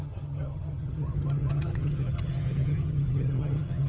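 A motorcycle engine idling steadily, getting markedly louder and closer about a second in, over the chatter of a crowd.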